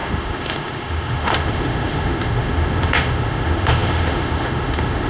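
A few light, sharp clicks and taps of small tools and parts being handled on an opened laptop, the sharpest about two and a half seconds in, over a low steady room hum.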